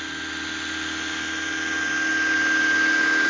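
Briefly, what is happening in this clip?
Radio-controlled scale Pave Hawk helicopter's electric motor and rotors whining at a steady pitch, growing steadily louder as it flies in closer.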